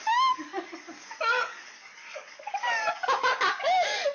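High-pitched giggling and squealing laughter from girls. It comes in short bursts at first and runs almost without a break from about three seconds in.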